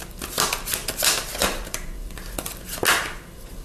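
Tarot cards being shuffled and handled, with a handful of sharp card snaps and slaps, the loudest about three seconds in.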